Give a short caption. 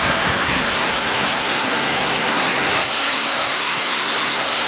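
Small waterfall and creek water cascading over rocks: a steady rush of falling water.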